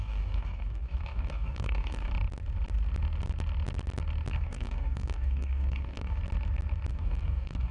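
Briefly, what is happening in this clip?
Snowmobile engine running steadily under way, heard from on board with a heavy low rumble.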